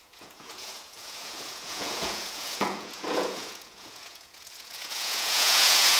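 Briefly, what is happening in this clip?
Plastic packaging bag and cardboard box rustling as a self-propelled wheelchair wheel is lifted out of its box and unwrapped.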